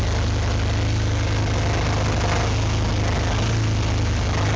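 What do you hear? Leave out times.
Can-Am Commander 1000 XT side-by-side's V-twin engine running with a steady low drone, heard from the cockpit.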